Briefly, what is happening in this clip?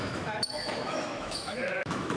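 A basketball bouncing on a hardwood gym floor in live play, with sharp impacts now and then, over players' indistinct voices in a large gym.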